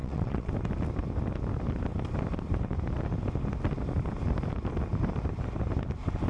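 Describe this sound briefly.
Heavy wind buffeting on the microphone of a camera riding along with a road bike at speed, a steady low rumble with no breaks.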